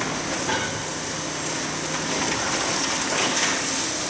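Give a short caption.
Hydraulic demolition excavators, among them a Kobelco long-reach machine, breaking up a reinforced-concrete building: diesel engines run with a hum that rises and falls with load, over repeated knocking, cracking and clattering of broken concrete and rubble.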